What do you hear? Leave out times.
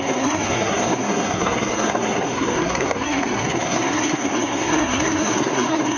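Helicopter rotor chopping in a constant fast rhythm as it hovers with a slung load, heard through the windshield of a car, with a steady high whine over it.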